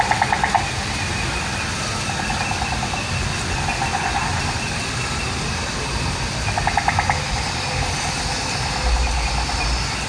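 Night ambient sound of creature and insect calls: a rapid pulsing trill of about ten pulses a second at the start and again about six and a half seconds in, with softer chirps between and a steady high insect-like drone. A low rumble runs underneath and swells about eight and a half seconds in.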